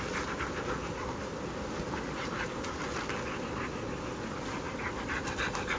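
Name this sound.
dog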